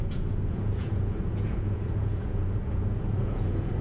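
Running noise of a city bus heard from inside the cabin: a steady low engine-and-road rumble. It cuts off suddenly about four seconds in, replaced by a quick rising run of chime-like notes.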